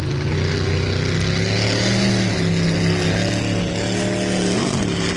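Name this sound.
jet boat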